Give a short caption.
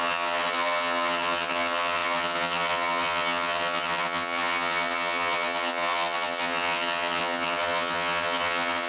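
Circa-1948 Gorton 8-1/2D vertical milling machine running.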